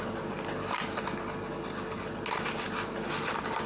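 Plastic blister pack and cardboard backing card of a Hot Wheels car being handled: one sharp click about a second in, then a quick cluster of crinkles and clicks from about halfway through, over a faint steady hum.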